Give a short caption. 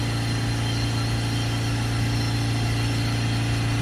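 Mark 7 Ford Transit diesel engine held steadily at its rev limit of just over 3000 RPM, a constant drone, blowing through the freshly cleaned diesel particulate filter.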